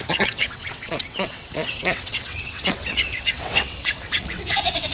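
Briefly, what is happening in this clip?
A flock of four-week-old call ducklings quacking, a stream of many short, high calls in quick succession.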